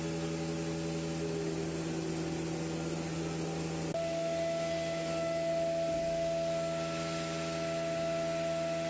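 CNC router's 6.5 kW spindle cutting 6 mm aluminium sheet in one pass: a steady multi-toned whine with cutting noise under it. About four seconds in, a new steady tone joins in.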